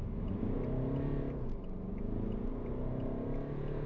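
Fiat Egea's 1.6 MultiJet four-cylinder turbodiesel accelerating at full throttle, heard from inside the cabin. The engine note climbs, drops as the dual-clutch automatic shifts up about two seconds in, then climbs again.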